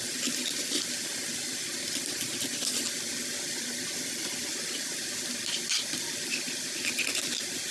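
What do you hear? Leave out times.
Kitchen knife cutting a green bell pepper on a plastic cutting board: scattered sharp taps and clicks in irregular clusters as the blade goes through the pepper and strikes the board, over a steady background hiss.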